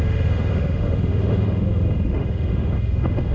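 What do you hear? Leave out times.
Motorcycle engine running under way, with steady wind and road noise.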